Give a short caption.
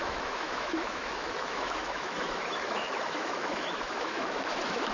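River water rushing steadily over stones in a fast, shallow riffle.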